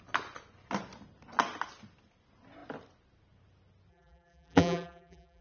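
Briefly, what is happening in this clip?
Hard black plastic tool case being opened: a run of sharp clicks and clacks as its metal latches are snapped open and the hollow plastic shell is handled.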